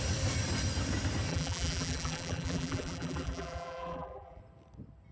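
Amtrak GE Genesis P42DC passenger locomotives passing close at speed: a loud, steady rush of wheel and rail noise over a deep engine rumble. About three and a half seconds in it fades away as a multi-note locomotive horn chord sounds briefly, leaving faint outdoor noise with a few low thumps.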